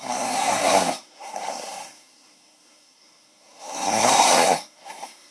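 A sleeper snoring: two loud snores about three and a half seconds apart, each a pitched breath sliding down in pitch, followed by a softer breath. Near the end come a few short, broken sounds.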